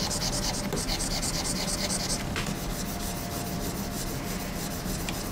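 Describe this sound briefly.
Pen stylus scratching on a drawing tablet, with scattered keyboard clicks and a steady low hum underneath.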